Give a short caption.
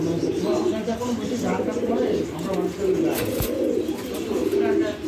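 Domestic pigeons cooing in low, warbling, overlapping coos that keep going.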